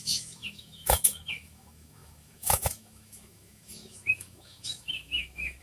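Young common iora giving short chirps in stepwise falling runs, one early and a longer one from about four seconds in. Two sharp knocks sound at about one second and near three seconds in.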